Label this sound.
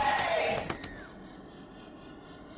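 scream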